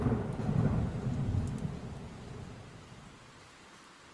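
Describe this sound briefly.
Thunderstorm.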